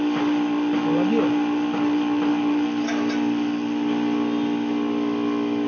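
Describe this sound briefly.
Vehicle engine idling with a steady hum.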